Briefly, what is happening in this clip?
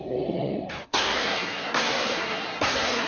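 Repeated rifle fire from an AK-style rifle, the rounds striking an armored SUV's bullet-resistant windshield. First comes a dense run of overlapping shots.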